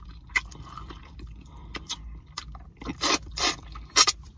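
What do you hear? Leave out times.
A man biting into and chewing food close to the microphone, with scattered short crunchy crackles.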